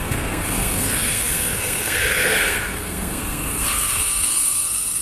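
City street background noise with a steady high hiss throughout. The hiss grows louder for about a second, a little over one and a half seconds in, and a thinner, higher hiss holds from about three and a half seconds in.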